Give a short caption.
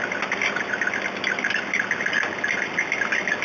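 Aquarium water faintly bubbling and trickling in a steady patter of tiny drips.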